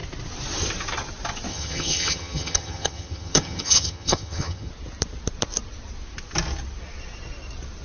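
Scattered sharp clicks and knocks, then a quick run of ringing metallic clinks and jingles about eight seconds in, over a steady low background noise.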